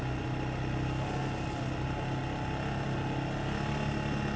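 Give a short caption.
A vehicle engine running under load.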